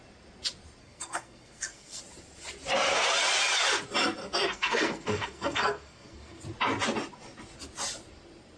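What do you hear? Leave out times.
Handling sounds at a wood lathe: a square wooden block is pushed and worked onto a steel spindle in a collet chuck, with scattered clicks, knocks and rubs. There are short scrapes as the metal tailstock and tool rest are slid along the lathe bed.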